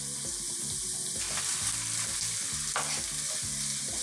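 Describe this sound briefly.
Sliced artichoke frying in olive oil in a frying pan: a steady sizzle, with a wooden spoon stirring and scraping the pan a few times.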